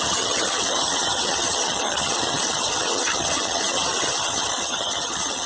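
A small forest stream running, a steady rush of flowing water, with three brief sharp clicks at about a half, one and a half and two and a half seconds in.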